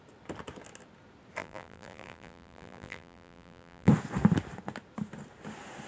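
Cardboard box of a model airliner being handled: scattered light taps and rustles, then a louder cluster of knocks about four seconds in, followed by about a second of scraping as the box is moved.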